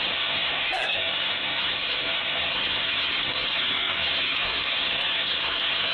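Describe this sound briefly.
Steam locomotive 29013, a Belgian type 29 2-8-0, standing and venting steam in a loud, steady hiss.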